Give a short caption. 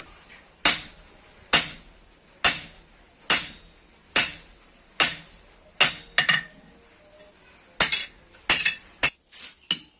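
Hand hammer striking a red-hot steel sickle blade on an anvil, forging it.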